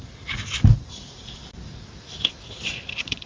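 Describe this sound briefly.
Stickers and their paper and plastic packaging being handled: light rustling and scratching.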